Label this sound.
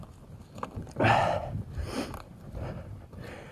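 breathing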